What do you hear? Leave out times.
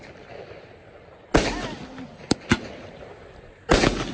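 Fireworks going off: sharp bangs from bursting shells in irregular clusters, with crackling between them.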